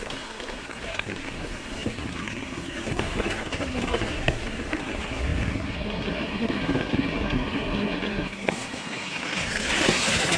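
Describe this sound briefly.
Mountain bike ridden over a snowy trail: tyres rolling on snow and rough ground, the bike rattling, and wind on the microphone.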